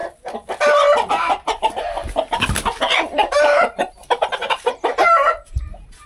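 Rooster giving a rapid series of harsh calls as it is caught by hand from a bamboo basket. The calls stop about five and a half seconds in.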